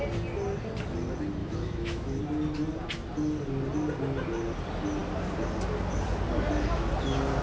Nimbin is a small village on the east coast of Australia that is famous for its alternative hippy lifestyle and Mardigrass Festival. In this clip a singer sings out of tune with a guitar that is equally out of tune. Nevertheless his enthusiasm and style says a lot about the town.
Nimbin NSW, Australia, 31 May 2011